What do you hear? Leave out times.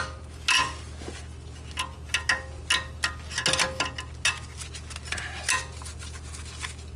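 Screwdriver tip clicking, scraping and clinking against the spring-loaded retaining clip of a Mercedes C300 W205 rear brake caliper as the clip is pried out: irregular metallic ticks, some ringing briefly, over a faint low steady hum.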